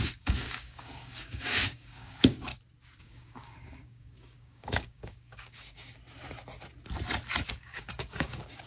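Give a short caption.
Sheets of paper being rubbed and handled by hand: a run of irregular scratchy rustles and short strokes.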